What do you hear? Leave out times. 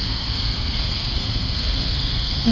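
Crickets chirping in a steady night chorus, a high pulsing trill that keeps on without a break, over a low steady rumble.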